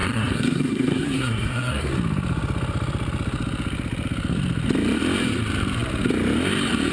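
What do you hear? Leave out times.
Enduro dirt bike engine running under load on a rocky uphill trail, its revs rising and falling continuously as the rider works the throttle.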